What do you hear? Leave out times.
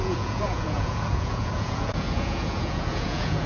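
Steady low rumble of an idling engine under a dense wash of outdoor noise.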